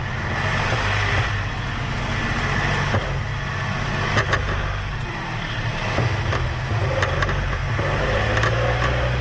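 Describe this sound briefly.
Kubota compact tractor's diesel engine running steadily under way, heard close up from the seat, with frequent short rattles and knocks throughout.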